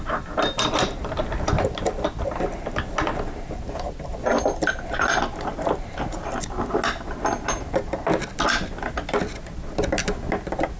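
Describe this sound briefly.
Scattered clicks, taps and light rattles of metal limit-switch housings, a quick-disconnect cable connector being threaded on and a screwdriver at terminal screws, handled on a tabletop, with soft rustling of wires between the knocks.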